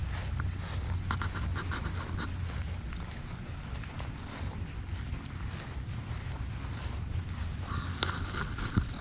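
A steady high-pitched chorus of insects in summer vegetation, over soft footsteps and a low rumble from walking along a grassy path. Two sharp clicks come near the end.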